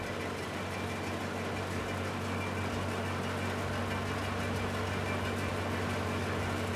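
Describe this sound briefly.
Cashew-processing machinery running with a steady motor hum and mechanical noise.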